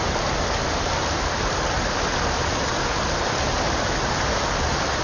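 Water pouring over a low weir into a pool, a steady, even rush of falling water.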